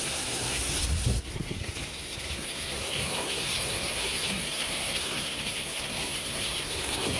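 Heavy rain pouring steadily onto a wet road and trees, an even hiss. About one and a half seconds in, a brief low thump is followed by a momentary dip in level.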